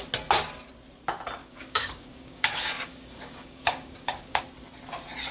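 Metal spoon scraping and knocking against a cast iron skillet in irregular strokes while flour is stirred into hot butter and grease, with a light sizzle: the start of a roux for gravy.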